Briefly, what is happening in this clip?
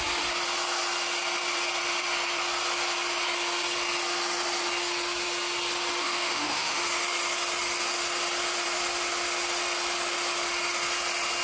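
Handheld hair dryer running steadily, a constant motor hum under the rush of air, blowing wet acrylic pour paint across a canvas.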